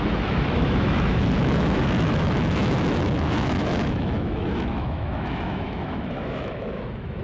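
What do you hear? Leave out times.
Fighter jet flying past overhead: a loud, rough rush of jet engine noise that slowly fades as the aircraft moves away.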